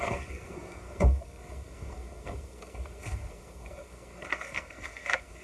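A spatula knocking and scraping in a mixing bowl of butter-soaked cornflake crumbs, with a few dull thumps, the loudest about half a second in. Near the end come short scrapes as the crumbs are scraped out of the tipped bowl into a glass baking pan.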